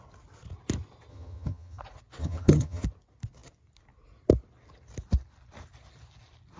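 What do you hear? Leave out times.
Irregular sharp wooden knocks and scrapes as split firewood pieces are handled and laid together on rock.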